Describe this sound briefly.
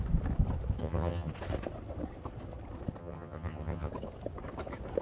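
Labrador retriever mother licking and mouthing her newborn puppy clean just after its birth: a run of small, irregular wet clicks and smacks.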